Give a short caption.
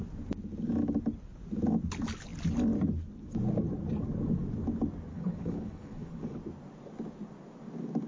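A hooked bass splashing at the surface and being scooped into a landing net beside a plastic fishing kayak.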